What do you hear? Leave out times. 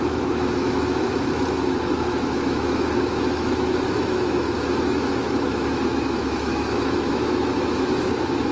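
Heavy diesel earthmoving machinery running.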